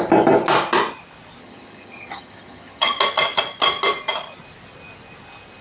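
An eggshell being tapped against the rim of a glass mixing bowl to crack it: two bursts of quick, sharp taps, the second burst with a light glassy ring.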